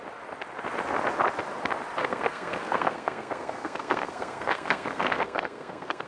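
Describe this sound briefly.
Wind buffeting the microphone in uneven gusts, over the steady noise of passing car traffic.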